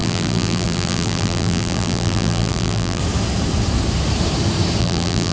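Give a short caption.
Steady, loud machine noise.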